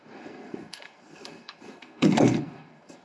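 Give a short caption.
A wooden purlin board being shifted by hand against the timber framing, with light rubbing and small knocks.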